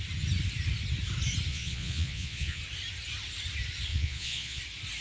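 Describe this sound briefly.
A large flock of birds chirping in a dense, continuous high chorus of overlapping short calls.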